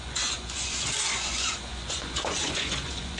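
MIG welding wire being pulled by hand out through the torch's gun-cable liner: a scratchy sliding hiss in several short strokes, with a few sharp clicks and knocks of the torch in the second half.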